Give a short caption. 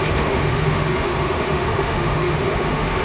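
Steady, even mechanical background noise with a constant low hum.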